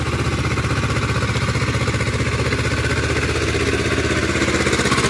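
Swaraj tractor's diesel engine running under load as it drags a plank leveller (suhaga) over ploughed soil, with a fast even firing beat, getting louder toward the end as the tractor comes close.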